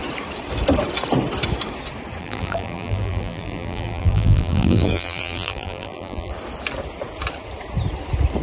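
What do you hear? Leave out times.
Daiwa Caldia spinning reel being wound in, whirring and clicking.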